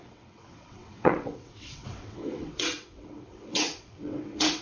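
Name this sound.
magnetic balls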